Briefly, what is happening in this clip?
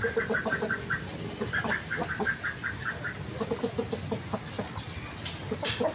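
Domestic roosters and hens clucking on and off, with a few short falling calls, amid scattered sharp clicks that come in clusters.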